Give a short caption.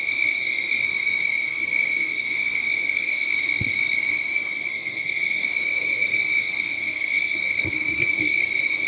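Steady, high-pitched chirring of crickets or similar night insects, holding one pitch throughout.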